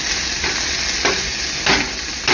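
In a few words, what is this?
frying pan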